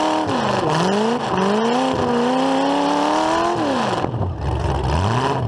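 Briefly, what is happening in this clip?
A full-size demolition derby car's engine is revved up and let fall again and again.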